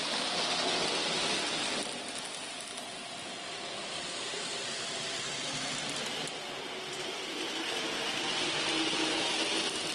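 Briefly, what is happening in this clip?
N gauge model trains running on the layout's track: a small-motor whirr and rail clatter that swells and fades as the trains pass.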